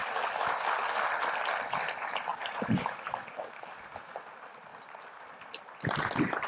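Audience applauding, the clapping slowly dying away over about six seconds. Near the end come a few short knocks and handling noises.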